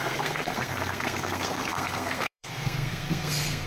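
Thick, nearly dry fish curry bubbling and crackling in a pan as a spoon stirs it. The sound cuts off abruptly about two and a half seconds in, and a quieter low steady hum follows.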